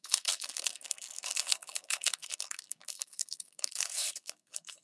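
Foil trading-card pack wrapper being torn open and crinkled by hand, a quick irregular series of crackles.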